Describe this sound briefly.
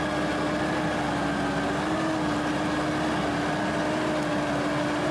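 Winch on a Mitsubishi Pajero running steadily with a constant whine, slowly drawing the 4x4 out of a mud rut.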